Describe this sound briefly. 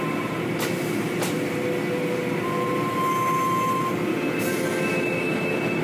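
Automatic tunnel car wash running: a steady wash of water spray and machinery noise.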